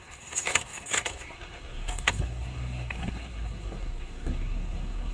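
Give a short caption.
Car keys jingling and clicking at the ignition.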